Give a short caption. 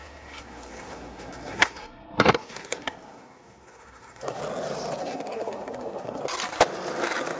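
Skateboard wheels rolling over rough asphalt.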